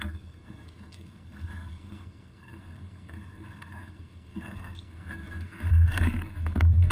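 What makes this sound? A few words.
wind noise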